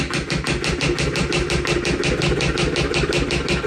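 French press plunger pumped rapidly up and down through milk to froth it, a fast, even rhythm of about five strokes a second.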